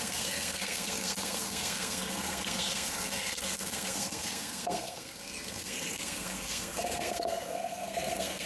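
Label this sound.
washing machine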